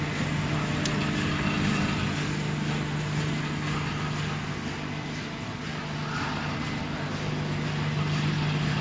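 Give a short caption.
Plastic packing-net extrusion and winding machine running with a steady low hum.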